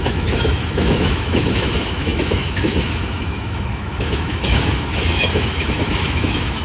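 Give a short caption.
Norfolk Southern freight train's tank cars and covered hoppers rolling past: a steady low rumble with irregular clacks of wheels over rail joints.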